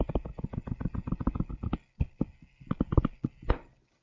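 Stylus tapping on a tablet while drawing dashed lines: a rapid run of light ticks, about ten a second, thinning out after two seconds.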